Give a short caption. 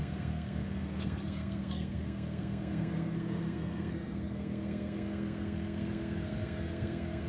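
A wood-gas-fuelled pickup engine running under load at highway speed, heard from inside the cab together with road noise. The engine note holds steady.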